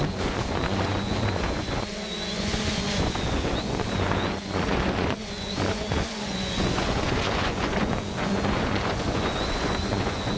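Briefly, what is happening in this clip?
Quadcopter drone's motors and propellers heard from its own onboard camera.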